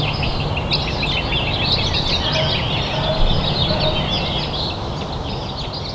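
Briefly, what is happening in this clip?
Busy chorus of many small birds chirping and trilling, with calls overlapping throughout, over a steady low rumble.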